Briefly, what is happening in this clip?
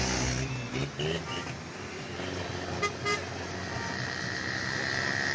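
Road traffic of a vehicle convoy.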